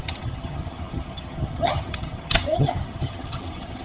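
A hinged plastic pencil box being handled and opened, with a few sharp clicks, over low background voices and two short rising voice-like sounds near the middle.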